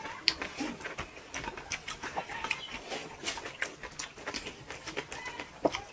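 Two people eating rice and prawn curry with their hands: a steady run of wet clicks and smacks from chewing and from fingers squeezing rice on the plates, with a few short squeaky chirps.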